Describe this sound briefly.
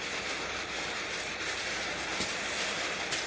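Electrically driven wire straightener running, steel wire drawn off a coil through its feed and straightening rollers: a steady mechanical noise that grows slightly louder, with scattered light clicks.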